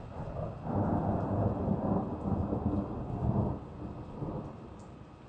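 A roll of thunder: a low rumble that swells about half a second in, rolls on for about three seconds and fades away, over steady rain.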